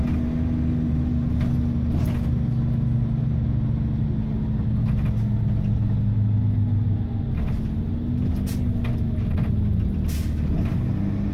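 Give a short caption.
Optare Tempo single-deck bus heard from inside the passenger saloon.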